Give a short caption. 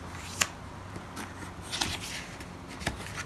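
Stiff cardstock journaling cards being handled and flipped: faint scattered rustling and sliding.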